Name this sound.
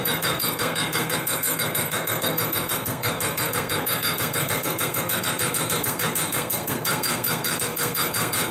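hammer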